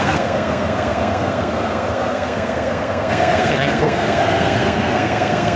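Football stadium crowd noise: the steady sound of a large crowd of fans, with a few brief high whistle-like sounds about three and a half seconds in.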